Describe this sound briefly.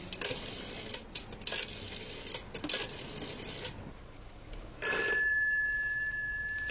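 Telephone bell ringing.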